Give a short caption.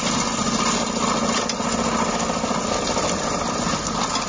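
ELİBOL tractor-mounted stone crusher breaking field stones, its rotor making a dense, irregular clatter of knocks over the steady running of the tractor's diesel engine under load.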